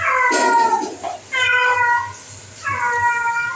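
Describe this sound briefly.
A cat meowing over and over.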